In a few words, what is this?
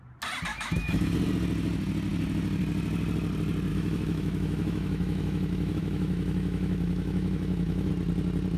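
motorcycle engine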